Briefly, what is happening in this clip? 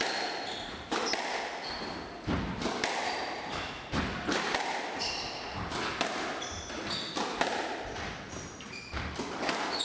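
A squash rally.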